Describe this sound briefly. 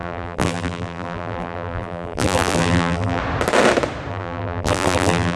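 Daytime fireworks display: aerial shells bursting overhead in sharp bangs, irregularly spaced and sometimes in quick clusters, over a continuous din.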